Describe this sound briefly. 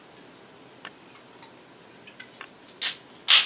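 Aluminium drink can being opened by its pull tab: a few light clicks of fingers on the tab.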